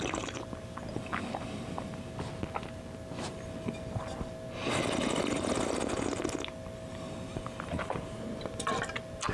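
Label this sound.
wine spitting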